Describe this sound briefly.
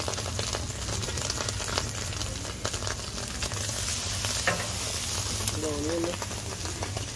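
Egg and vegetables sizzling in a hot wok while a metal wok spatula stirs and scrapes them, with frequent short clicks of the spatula against the pan.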